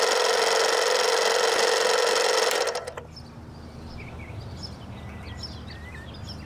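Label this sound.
film projector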